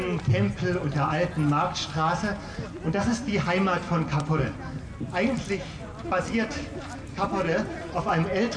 düsseldorf, eko-haus, japanisches sommerfest - japanisches sommerfest, kappore tanz, juli 2003
26 July, 16:30